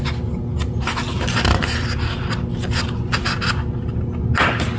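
Paper pages of a hardcover picture book rustling and scraping lightly as a hand handles them, with small ticks and one sharp click near the end as the page is moved, over a faint steady hum.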